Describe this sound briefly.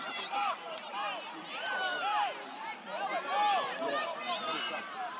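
Many overlapping voices talking and calling out at once, with no single speaker standing out.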